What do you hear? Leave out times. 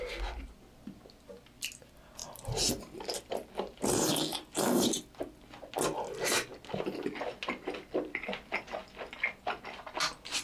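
Close-up eating sounds: chewing and biting sauced, batter-fried sweet and sour pork (tangsuyuk), with wet mouth sounds and small clicks of wooden chopsticks and plastic containers.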